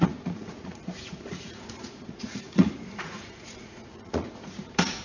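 A handful of light knocks and clicks, spread out, from a plastic windshield cowl panel being handled and pressed into place. The loudest come about two and a half seconds in and near the end.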